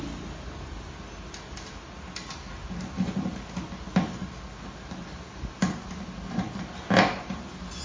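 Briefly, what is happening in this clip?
Handling noise from fitting a new string at the bridge of a 12-string acoustic guitar: a few short, light clicks and taps of string and bridge pin.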